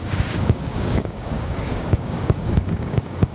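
Cloth rubbing against a body-worn microphone as a towel wipes the face, a loud rough scraping noise broken by irregular knocks and bumps.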